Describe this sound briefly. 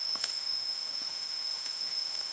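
Small eels tipped from a wicker basket into a wooden mortar, giving scattered light clicks and knocks as they slide and drop in.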